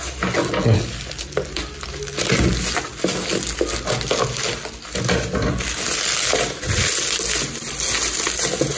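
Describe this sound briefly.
Bubble wrap crinkling and rustling as it is pulled and handled off a cardboard box, with many scattered sharp clicks.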